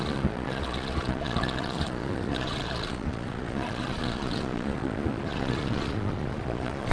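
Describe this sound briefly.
Wind buffeting the microphone over washing surf, with a Van Staal VR50 spinning reel cranked in short repeated spells as a hooked fish is reeled in.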